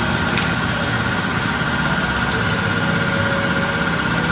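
An engine or motor running steadily, with a steady high whine over a low rumble.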